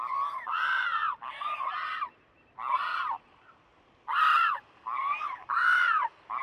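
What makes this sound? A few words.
pelican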